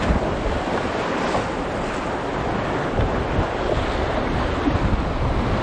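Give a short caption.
Swift, choppy river water rushing around an open canoe running a rapid, with wind buffeting the microphone.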